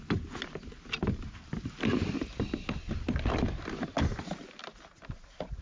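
Irregular knocks, clicks and clatters of fishing gear being handled aboard a small boat, about a dozen sharp hits, the loudest about two and four seconds in.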